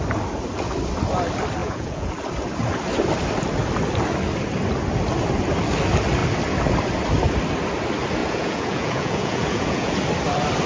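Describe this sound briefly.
Shallow ocean surf washing and foaming over sand in a steady rush, with wind buffeting the microphone.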